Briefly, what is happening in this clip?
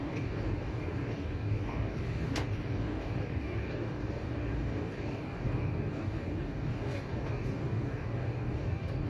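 Steady rain falling, over a low, steady city rumble, with a few sharp ticks of drops landing close by.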